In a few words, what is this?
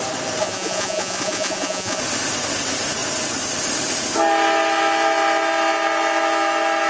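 locomotive horn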